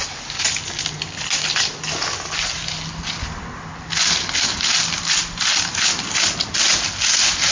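Dry fallen leaves rustling and crackling as hands rake and pick through them on the ground, faint at first, then a run of short crackling rustles, about two a second, in the second half.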